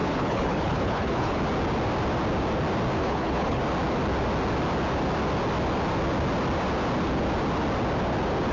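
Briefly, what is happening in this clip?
Sport motorcycle on the move: engine running under a loud, steady rush of wind over the microphone, with no clear changes in pitch.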